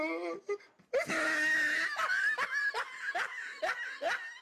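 Female cat in heat caterwauling, a drawn-out yowl that wavers in pitch, then a loud shrill cry about a second in: her mating call to the tom. After it a person laughs in short repeated bursts.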